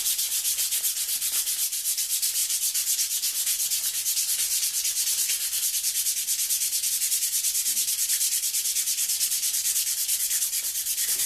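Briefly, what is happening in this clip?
Emery cloth being rubbed quickly back and forth over the rusted cast-iron body of a hand plane, a steady stroke-by-stroke scrubbing hiss as the rust is cleaned off.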